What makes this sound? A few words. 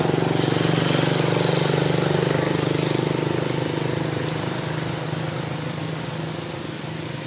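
vehicle engine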